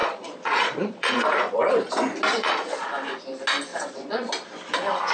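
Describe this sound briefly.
Metal forks and spoons scraping and clinking against ceramic plates as several people eat, in an irregular run of sharp clinks and scrapes.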